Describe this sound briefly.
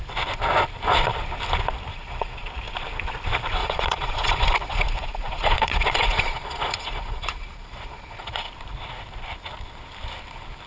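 Lapierre Spicy full-suspension mountain bike descending a rough gravel trail: tyres crunching over stones, with the bike clattering and knocking on the bumps. The clatter is busiest in two rough stretches.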